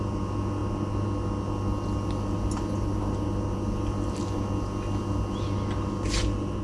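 Steady low electrical hum with a few light clicks of a metal fork and knife against a ceramic plate, the clearest one near the end. The sound fades out just before the end.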